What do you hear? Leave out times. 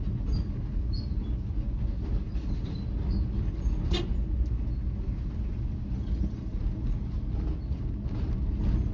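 Steady low rumble of a moving vehicle's engine and road noise.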